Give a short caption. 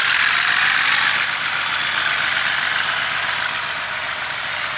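Diesel locomotive approaching under power.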